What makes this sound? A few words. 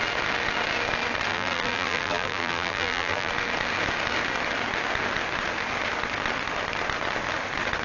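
applause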